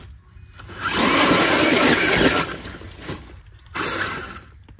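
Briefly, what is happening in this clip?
Radio-controlled Axial Wraith crawler's electric motor and gears whining as it drives over dry leaves and snow, in spurts: several short bursts.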